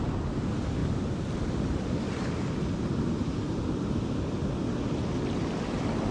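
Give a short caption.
Ocean surf breaking and washing up the beach, with wind on the microphone.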